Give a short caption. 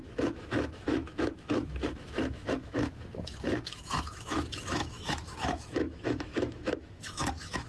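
Hard ice being bitten and chewed.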